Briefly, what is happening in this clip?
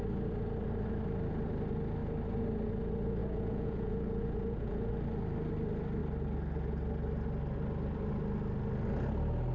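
John Deere tractor's diesel engine running steadily, heard from the cab.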